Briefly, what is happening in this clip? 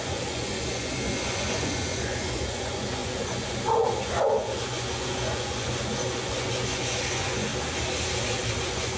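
Corded electric dog clippers running steadily as they cut through a Labradoodle's curly coat.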